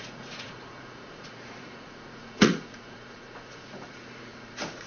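Low steady electrical hum under quiet room tone, broken by one sharp knock about two and a half seconds in and a softer knock near the end.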